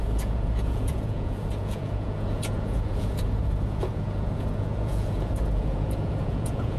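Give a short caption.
Steady engine drone and tyre and road noise heard from inside the cab of a 1-ton box truck cruising at expressway speed.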